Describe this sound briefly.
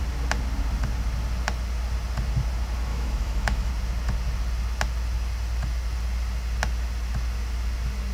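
Computer mouse clicking.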